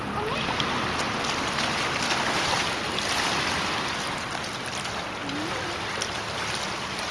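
Small waves washing in the shallows at a beach, a steady hiss that swells and eases every few seconds.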